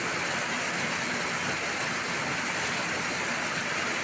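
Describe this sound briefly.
Kubota corn harvester running at work, its engine and corn header gathering stalks in one loud, steady mechanical din with a rushing hiss.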